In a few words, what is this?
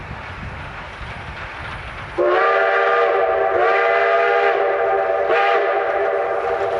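steam whistle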